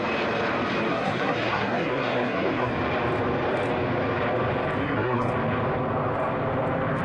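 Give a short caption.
Airbus A330-243F freighter's Rolls-Royce Trent 700 jet engines at climb power as it climbs away after takeoff, a loud roar that builds as the jet comes overhead.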